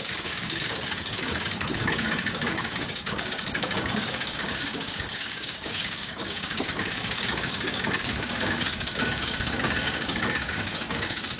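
Hand-cranked boat trailer winch ratcheting as it hauls a boat up onto the trailer: a fast, steady run of pawl clicks.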